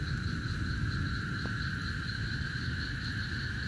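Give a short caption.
Steady chorus of night insects, crickets or the like, chirring without a break, over a low rumbling noise.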